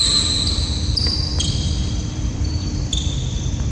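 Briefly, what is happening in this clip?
Badminton rackets hitting a shuttlecock again and again in rallies, with shoes squeaking on the court floor.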